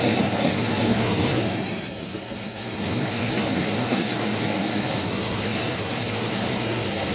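Steady roar of rushing water, dipping briefly about two seconds in before returning.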